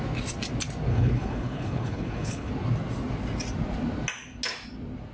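A few light clinks of a plastic spoon against a ceramic bowl as potato slices are pushed around and levelled, over a steady low hum that drops away near the end.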